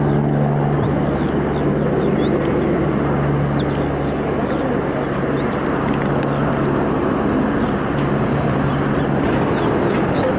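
Steady running noise of a passenger train's carriages, heard from the open window of a moving coach, with a few faint high ticks over it.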